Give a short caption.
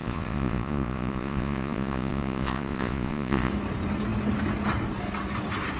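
Mack automated side-loader garbage truck's diesel engine running and revving, its pitch rising and falling as the hydraulic arm works.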